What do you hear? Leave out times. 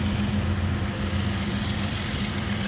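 Freight train well cars rolling past at close range: the steady noise of steel wheels running on the rails, with a low hum underneath.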